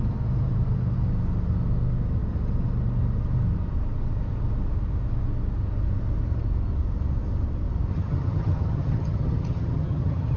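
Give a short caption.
Mercedes Actros truck's diesel engine running steadily, heard from inside the cab.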